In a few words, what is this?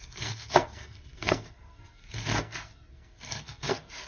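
wood rubbing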